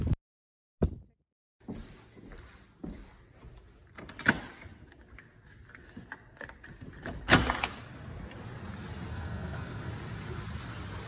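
A door being handled and opened: scattered knocks and clicks, the loudest a pair of sharp clacks close together about seven and a half seconds in, then a steady rushing noise.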